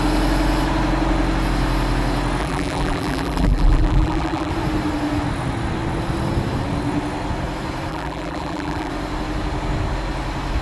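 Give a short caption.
Diesel engine of an Oshkosh HET 8x8 heavy wrecker truck running at idle, its pitch rising and falling a little early on as the truck creeps into the shop bay.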